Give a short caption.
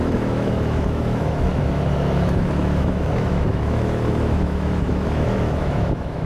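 Honda Rancher ATV engine running while riding, heard from the machine itself. Its pitch holds steady, dips briefly.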